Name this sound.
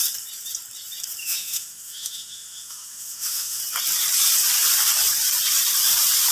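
wind rustle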